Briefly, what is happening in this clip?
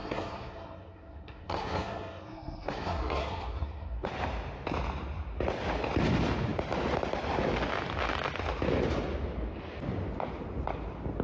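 Fireworks exploding overhead.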